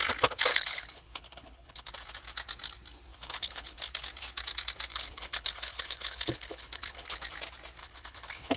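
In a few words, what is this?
aerosol can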